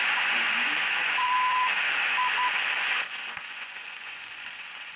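Shortwave radio hiss and static from the repaired speaker of a 1937 Philco 37-640, tuned to the CHU Canada time-signal station. A half-second 1 kHz beep comes about a second in, then two short beeps. The hiss drops off sharply about three seconds in.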